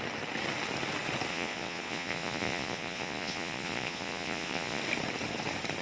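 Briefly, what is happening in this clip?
Heavy rain pouring down steadily, a dense patter of drops hitting surfaces.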